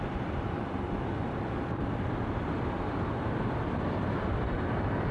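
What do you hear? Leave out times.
Boeing 737-700's CFM56-7B turbofan engines at takeoff power.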